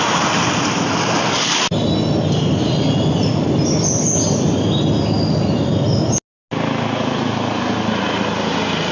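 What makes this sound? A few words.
waves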